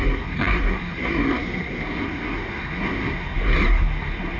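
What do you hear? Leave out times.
KTM motocross bike's engine revving up and down again and again as it is ridden hard around a dirt track, with frequent sharp knocks and clatter.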